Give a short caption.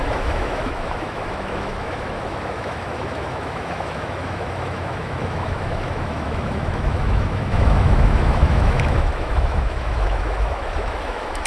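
Shallow stream flowing over a stony bed, a steady rushing of water, with a few light clicks and low rumbling swells.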